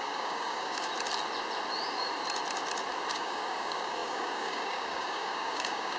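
Steady, faint outdoor background hiss, with a few faint high ticks and a brief high chirp about two seconds in.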